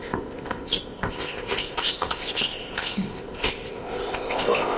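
Table tennis rally: sharp clicks of the ball striking the rackets and the table in quick, irregular succession. Crowd noise builds near the end.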